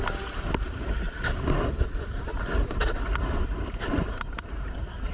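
Wind buffeting the microphone over sea water washing around a kayak, with a few sharp knocks scattered through.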